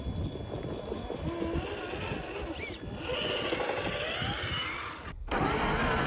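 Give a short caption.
Stock Traxxas TRX-4 High Trail RC crawler's electric motor and geared drivetrain whining, rising and falling in pitch with the throttle, with tyres crunching over rock and sand.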